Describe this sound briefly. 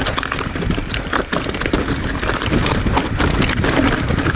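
Commencal Meta Trail 29 mountain bike riding down a rocky trail: tyres and bike rattling and knocking over rocks in a constant stream of small impacts, under steady wind noise on the microphone.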